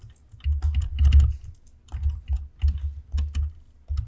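Stylus writing on a tablet screen: a run of irregular small clicks and taps, each with a low knock, as a word is written out by hand.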